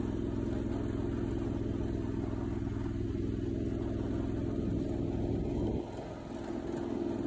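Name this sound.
engine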